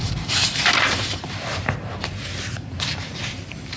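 A book's paper page being turned by hand: one brief rustle of paper about half a second in, then a small tap.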